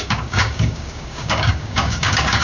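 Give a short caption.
Kittens' paws and claws scrabbling and tapping on the sides of a bathtub.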